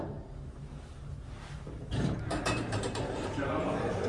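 Schindler elevator doors sliding open about two seconds in, with a quick run of clicks and rattles from the door mechanism, and the surrounding noise rising as the doors part. A single click sounds at the very start.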